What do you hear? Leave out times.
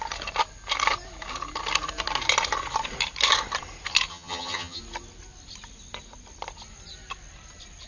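Miniature toy kitchen pots and utensils clinking and clattering as they are handled, in scattered bursts.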